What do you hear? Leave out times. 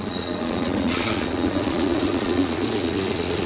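Freight train of double-stack container well cars rolling past on a curve: a steady rumble and clatter of steel wheels on the rails, with a thin, high, steady squeal from the wheel flanges grinding against the curved rail.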